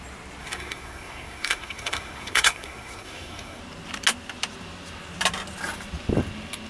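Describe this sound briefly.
Plastic snap-fit clips of an all-in-one PC's rear housing clicking loose one by one as the case is pried apart from the display panel: scattered sharp clicks and snaps.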